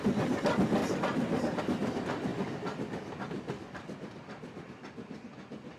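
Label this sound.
model train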